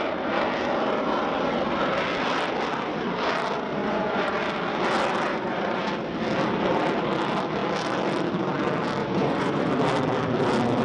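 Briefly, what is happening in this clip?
F-35 Lightning II fighter's single Pratt & Whitney F135 jet engine, loud and steady, passing overhead.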